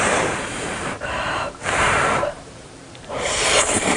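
Instant ramen noodles in spicy stew broth slurped into the mouth in three long, noisy sucks of air, the last one airy and hissing.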